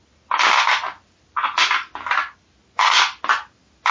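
Small toy cubes dropped back into a bowl, clattering against it and against each other: about five rattling drops over three seconds.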